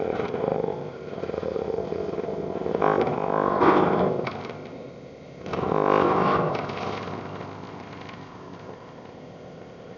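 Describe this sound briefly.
Yamaha FZ-07's parallel-twin engine through a Toce aftermarket exhaust, revving up and down as the bike rides circles, growing louder and fading as it comes near and goes away.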